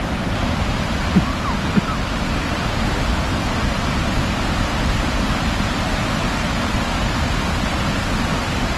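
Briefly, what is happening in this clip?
Waterfall rushing steadily: an even wash of falling water.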